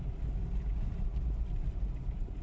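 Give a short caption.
A four-wheel-drive vehicle driving off-road: a continuous heavy engine and tyre rumble, with the engine's pitch rising and falling as it works over the terrain.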